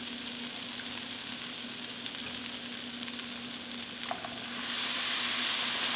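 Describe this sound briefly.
Arborio rice and asparagus tips sizzling in hot oil in a nonstick pan as a wooden spatula stirs them.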